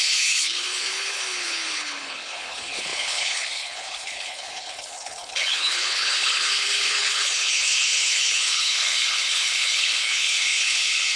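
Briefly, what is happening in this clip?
Angle grinder with a cut-off disc cutting through steel tubing: a loud grinding hiss over the motor's steady whine.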